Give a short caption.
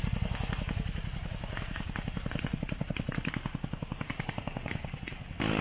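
MH-47G Chinook tandem-rotor helicopter's rotors beating and engines running, loud and continuous with a rapid chopping pulse.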